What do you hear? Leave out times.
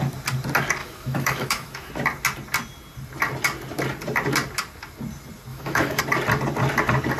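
Wilesco D21 toy steam engine starting up.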